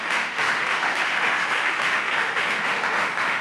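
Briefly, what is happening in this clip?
Audience applauding: many people clapping at once in a dense, even patter of claps.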